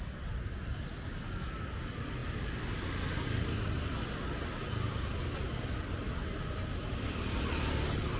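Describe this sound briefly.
Steady rumble of a moving tuk-tuk's motorcycle engine and road noise, heard from the passenger carriage.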